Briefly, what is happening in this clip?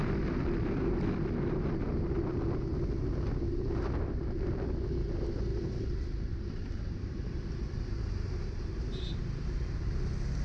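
Motorcycle riding at road speed: a steady loud rush of wind on the microphone with the bike's engine running beneath it.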